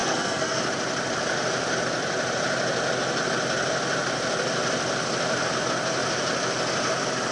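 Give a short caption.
Semi-truck diesel engine idling steadily at close range.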